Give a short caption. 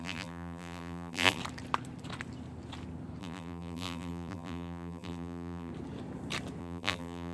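Handling noise from a handheld phone jostled against clothing while walking: scattered sharp clicks and crackles.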